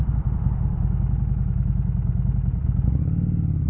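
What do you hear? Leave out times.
Motorcycle engine running steadily while riding, heard from the rider's seat with wind and road noise.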